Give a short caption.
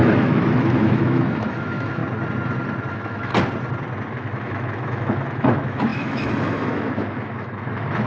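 A car's engine running amid street traffic noise.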